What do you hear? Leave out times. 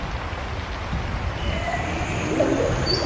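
Forest ambience: a steady hiss of rain under bird calls.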